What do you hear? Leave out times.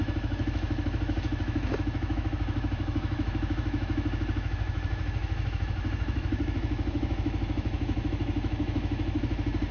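Honda CBR300R's single-cylinder engine running at a steady speed under a heavy, unchanging low rumble.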